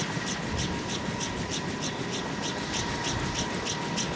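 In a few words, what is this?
helicopter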